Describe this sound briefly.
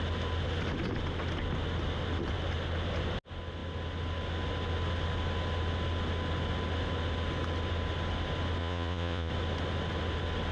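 Steady low rumble and rush of a boat under way on the water.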